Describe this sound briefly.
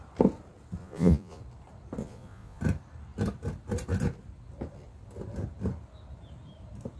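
Hand saw cutting into a small round log in short, uneven strokes.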